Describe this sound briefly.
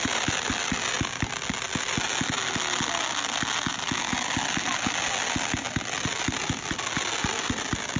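Fireworks going off.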